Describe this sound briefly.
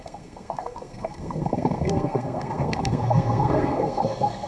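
A scuba diver's regulator underwater.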